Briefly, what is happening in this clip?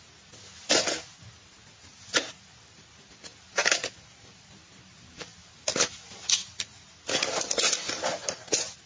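Close handling of plastic and foil cosmetic sample sachets being sorted and packed into a fabric toiletry pouch: packets crinkling in short stretches, with irregular sharp taps and clicks as items are set down and pushed in.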